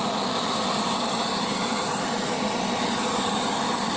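About 50 grams of sodium burning on water, giving a steady, even hiss that doesn't let up.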